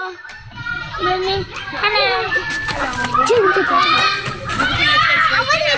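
Children's voices at play: high-pitched shouts and chatter, starting about a second in after a brief lull.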